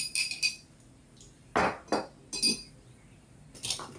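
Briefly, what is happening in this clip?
Metal spoon clinking against a ceramic coffee mug a few times.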